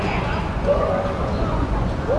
Pl. de la Résistance, Esch-sur-Alzette, Luxemburg - evening ambience
spring evening ambience at Place de la Resistance
(Sony PCM D50)
11 May 2022, 21:25